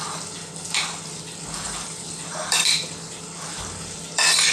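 A metal spoon clinking and scraping against a bowl as a potato salad is stirred. There are a few short knocks: one about a second in, a pair near three seconds, and the loudest near the end.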